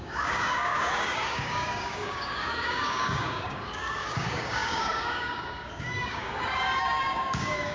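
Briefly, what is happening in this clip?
Volleyball rally in a gym.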